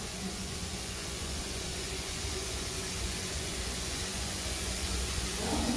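Steam locomotive, a 1908 Baldwin 4-4-0, giving off a steady hiss over a low rumble.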